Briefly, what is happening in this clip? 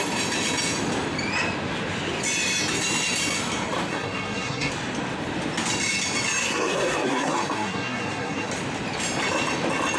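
Freight train of covered hoppers and boxcars rolling past: steady rumble and clatter of steel wheels on the rails.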